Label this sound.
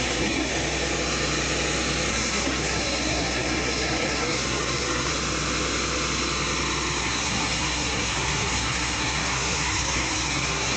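piling rig engine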